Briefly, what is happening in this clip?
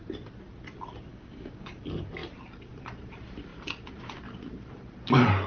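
A person chewing a bread roll close to the microphone: soft wet mouth clicks and lip smacks scattered throughout.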